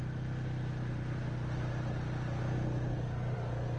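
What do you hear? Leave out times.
ATV engine running steadily at low cruising speed, heard from on board the quad.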